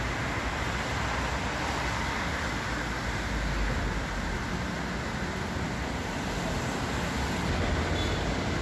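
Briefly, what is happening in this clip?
Outdoor city street noise.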